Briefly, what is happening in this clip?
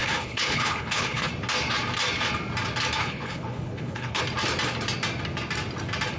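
Gym cable machine in use for overhead triceps extensions: the weight-stack plates clink and the cable and pulleys click over and over with each rep, over a steady low hum.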